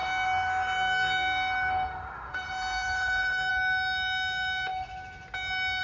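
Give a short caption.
Federal Signal Modulator 6024 outdoor warning siren sounding its alert signal.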